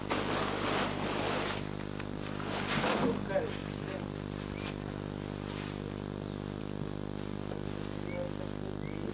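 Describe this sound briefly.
An engine running steadily at constant speed, a continuous even drone, with a few knocks and thumps over it.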